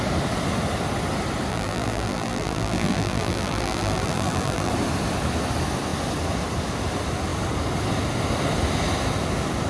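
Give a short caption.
Atlantic Ocean surf washing onto a sandy beach: a steady rush of breaking waves that swells and eases slowly, with wind on the microphone.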